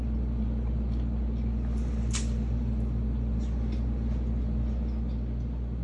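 Steady low hum of room tone with a few faint clicks, the sharpest about two seconds in.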